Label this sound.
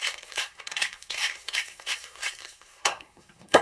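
pepper mill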